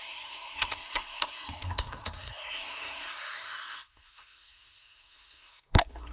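Computer keyboard typing: a handful of quick keystroke clicks over about two seconds, with a steady hiss behind. The sound drops away about four seconds in, and one loud sharp click comes near the end.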